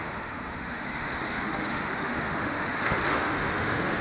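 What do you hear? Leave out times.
Ocean surf breaking and washing up a sandy beach.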